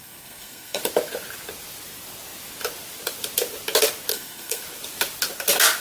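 Thin plastic bottle crackling and clicking as the cut-off, upside-down bottle top is pushed into the bottle body to form a funnel trap. A run of short, sharp clicks begins about half a second in, loudest near the end.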